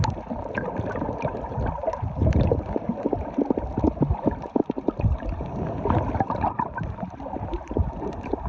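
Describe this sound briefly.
Sea water heard through a camera held underwater: a muffled, fluctuating rumble and gurgling with many scattered clicks and crackles.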